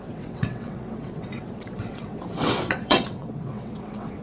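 Metal fork clinking and scraping against a plate of pie: a few separate light clicks, the sharpest about three seconds in, with a short hiss just before it.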